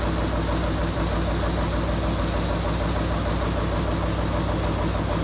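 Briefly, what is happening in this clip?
CNC punch press rapidly punching a pattern of slots in a stainless steel sheet, a dense steady mechanical hammering over a machine hum.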